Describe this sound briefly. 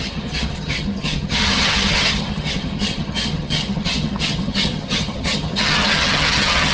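Class 52 steam locomotive 52 8154 working a passenger train: its two-cylinder exhaust beats in a quick, even rhythm, getting steadily louder as it approaches.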